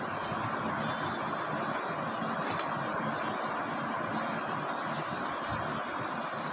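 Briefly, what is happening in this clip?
Steady, even background noise with no speech, such as room or microphone hiss.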